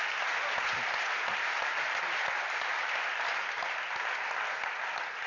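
Audience applause: many hands clapping in a dense, even clatter that eases off a little near the end.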